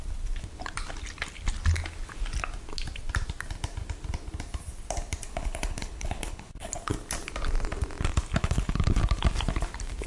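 Close-miked handling sounds: scattered soft clicks, taps and crackles of fingers on a small plastic spray bottle, with a denser patch of rustling about eight and a half to nine and a half seconds in.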